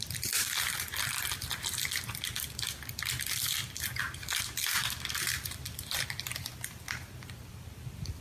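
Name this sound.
candy wrapper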